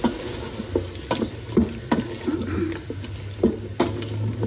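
Wooden spoon stirring chunks of bottle gourd in a metal pot, knocking against the pot at irregular moments, over a light sizzle of the frying tomato masala.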